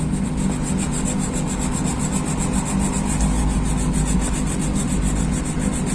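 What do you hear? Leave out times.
Coloured pencil rubbing steadily on the paper of a colouring book as an area is shaded in, faint and continuous.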